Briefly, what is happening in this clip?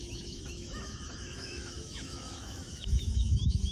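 Wild birds chirping and calling over a steady high hiss of outdoor ambience.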